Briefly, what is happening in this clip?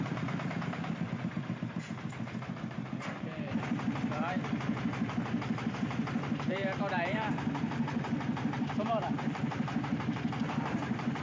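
A Chang Fa 40 hp single-cylinder diesel engine on a công nông farm truck running with a steady, rapid chug.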